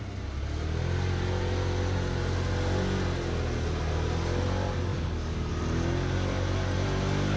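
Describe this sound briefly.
Can-Am Defender XMR side-by-side's V-twin engine revving hard.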